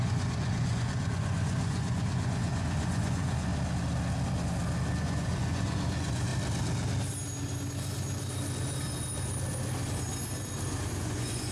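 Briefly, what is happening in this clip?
Freight train with Union Pacific and CSX diesel locomotives passing close: a steady low diesel engine drone over the rumble of the train rolling on the rails.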